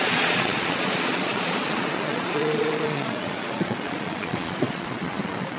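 Sea waves washing on a rocky shore with sea wind: a steady, even hiss that eases slightly over the seconds. A short faint tone sounds about two and a half seconds in.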